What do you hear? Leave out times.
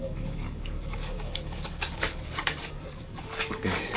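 Handling noise as the grinder kit's plastic parts and packaging are moved: a low steady hum.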